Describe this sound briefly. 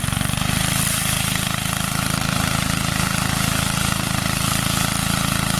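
KAAZ LZ600 walk-behind weed mower's engine running steadily as it cuts through tall weeds.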